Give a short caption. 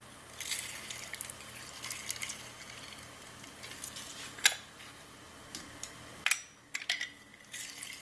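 Lime juice squeezed from a yellow hand-held lime squeezer, trickling and dripping into a ceramic bowl of flaked tuna, with a few sharp clicks and taps scattered through it over a steady low hum.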